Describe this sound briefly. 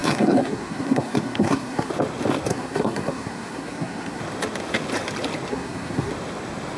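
Handling noises as a black plastic pond box and its rubber liner are shifted and settled into a dug hole by hand: scattered scrapes, rustles and light knocks.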